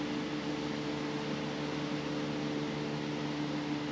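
Steady hum of a ventilation or air-conditioning system in a large hall: an unchanging drone with a few fixed low tones over a soft rushing noise.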